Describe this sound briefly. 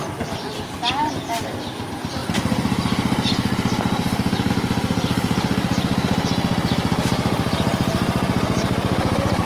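A small Honda step-through motorbike's single-cylinder four-stroke engine running and pulling away, its steady drone slowly fading as it rides off.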